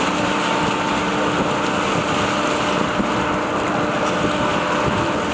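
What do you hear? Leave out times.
Steady engine drone in a ship's flooded well deck: several steady tones over a low rumble, from idling outboard motors on Zodiac rubber raiding craft mixed with the ship's machinery.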